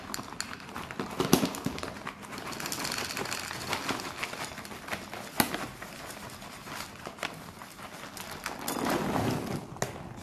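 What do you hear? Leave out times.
Dry dog kibble poured from its bag into a plastic bowl, the pellets clattering and rattling, mixed with the crinkling and rustling of the food bag and plastic shopping bags, and a few sharper knocks.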